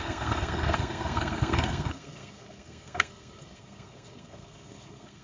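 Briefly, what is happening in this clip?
Swaraj 855 tractor's three-cylinder diesel engine running steadily as the tractor works through wet paddy-field mud with a rotavator.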